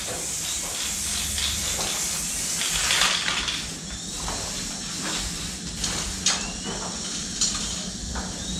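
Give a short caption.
Aerosol spray paint cans hissing in short bursts, one after another, as paint is sprayed onto a wall.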